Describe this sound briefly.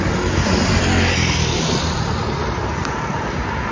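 Road traffic running past.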